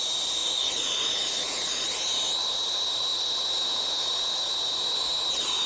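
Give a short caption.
Harris INFERNO brazing torch flame burning steadily: a loud, even hiss with a high whistle running through it.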